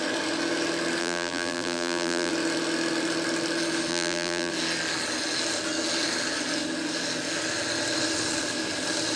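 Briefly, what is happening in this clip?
Small belt-driven wood lathe running with a steady hum. A hand chisel scrapes against the spinning wood, with the scraping growing louder in stretches.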